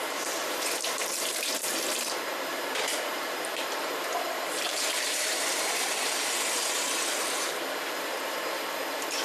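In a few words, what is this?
pouring water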